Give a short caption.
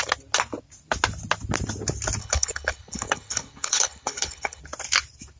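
Irregular clicks and knocks of a plastic distributor cap and a screwdriver being handled.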